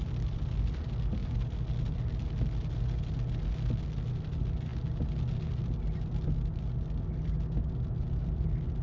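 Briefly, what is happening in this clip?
Steady road and engine drone inside a car cruising at highway speed.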